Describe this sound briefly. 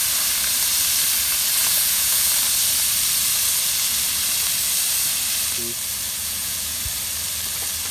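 Food sizzling in a hot cast-iron skillet on a propane-canister camp stove: first steaks searing.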